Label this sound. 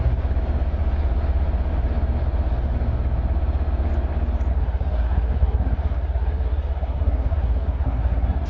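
diesel locomotive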